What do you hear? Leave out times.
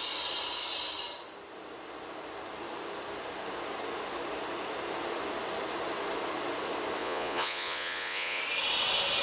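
Shop vacuum running steadily.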